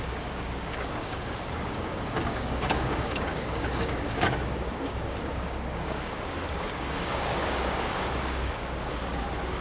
開元港, Koto island - Tidal waves
On the pier, Tidal waves, Consumers slope block, Construction cranes
Zoom H2n MS+XY